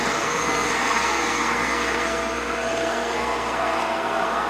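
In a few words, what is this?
road roller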